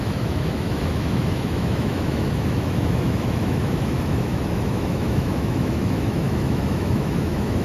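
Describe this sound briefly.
A creek rushing over rocks at a small waterfall.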